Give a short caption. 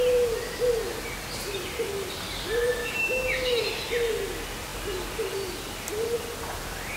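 Spring woodland birdsong: several birds singing in short scattered phrases.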